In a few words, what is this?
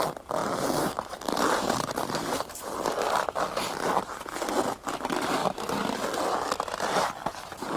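footsteps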